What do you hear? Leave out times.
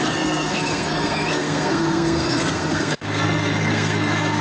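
Automatic tomato transplanter running.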